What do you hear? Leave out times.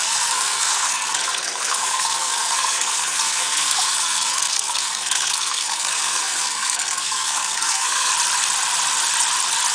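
Kitchen faucet spray running steadily, the water falling onto a parrot and into a stainless steel sink.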